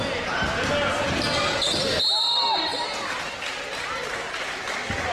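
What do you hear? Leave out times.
Live girls' basketball game in a reverberant gymnasium: the ball bouncing on the hardwood court and sneakers squeaking.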